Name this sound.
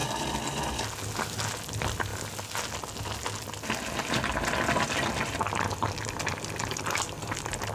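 boiling soup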